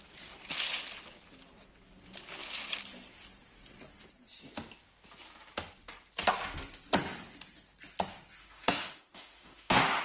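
Heavy meat cleaver chopping into a raw carcass quarter on a wooden chopping stump: about seven sharp blows roughly a second apart in the second half, each a hard crack of blade through meat and bone into the wood. A few soft swells of noise come before the chopping starts.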